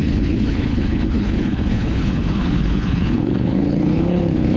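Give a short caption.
KTM 790 Adventure R's 799 cc parallel-twin engine, fitted with an Arrow titanium slip-on exhaust, running under way on a dirt trail, its revs rising and falling with the throttle.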